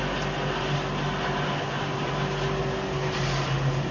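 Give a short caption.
Steady electric-motor hum of workshop machinery, with a few faint clicks.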